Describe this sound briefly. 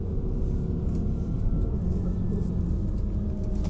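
Scania Citywide CNG city bus heard from inside the passenger cabin while driving: a steady low drone from the engine and driveline.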